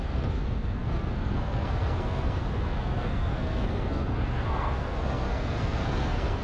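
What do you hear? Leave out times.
Steady road noise from a moving car: a constant rumble of tyres and wind.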